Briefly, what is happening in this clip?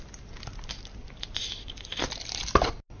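Clear pink slime being squished and stretched by hands, giving irregular sticky crackles and pops.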